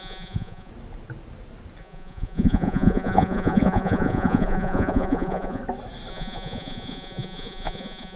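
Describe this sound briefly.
Scuba diver breathing through a regulator, heard underwater through the camera's waterproof housing.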